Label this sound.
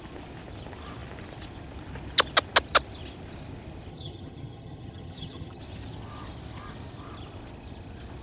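clicks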